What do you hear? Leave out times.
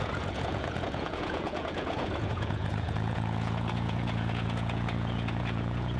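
The Tiger II heavy tank's Maybach HL 230 V-12 petrol engine runs as the tank drives past.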